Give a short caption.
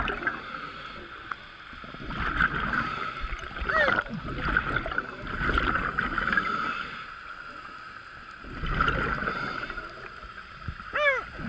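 Scuba diver breathing underwater through a regulator.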